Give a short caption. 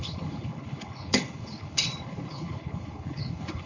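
Metal ladle clinking against the side of a stainless steel soup pot while stirring: two quick pairs of sharp clinks, each with a short ring, over a steady low background noise.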